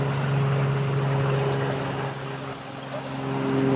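A steady low motor hum with a few even overtones, dipping in loudness a little past halfway and then coming back.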